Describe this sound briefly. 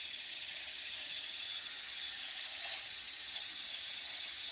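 Three-head rotary electric shaver running steadily while it is worked over a beard.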